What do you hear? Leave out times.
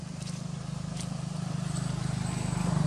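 A motor vehicle's engine hums low and grows steadily louder, as if approaching.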